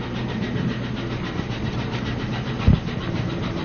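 Ship's engine running steadily at sea: a low, even hum with a quick, regular clatter over it and one dull thump about three seconds in.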